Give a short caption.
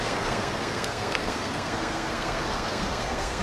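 Steady rushing noise of moving water and wind, without a distinct engine note.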